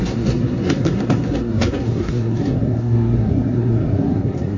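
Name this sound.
phone handling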